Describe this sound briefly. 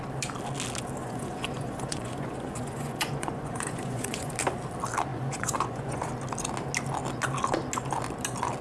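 Close-up eating sounds: a person biting and chewing tender boiled chicken off the bone, with many small wet clicks throughout.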